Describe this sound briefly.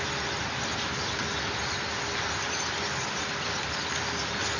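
Steady hiss of factory floor background noise with a faint steady hum, broken by a few light clicks and knocks of a TV panel and its metal frame being handled on a workbench.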